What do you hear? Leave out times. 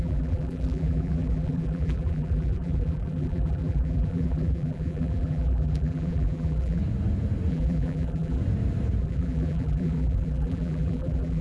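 Boeing 787-8's Rolls-Royce Trent 1000 engines at takeoff thrust, heard inside the cabin during takeoff and initial climb: a steady, loud low rumble with a few faint steady tones over it.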